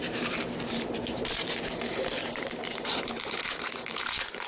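Foil wrapper of a trading-card pack crinkling and tearing as it is ripped open by hand, in irregular bursts, loudest about four seconds in.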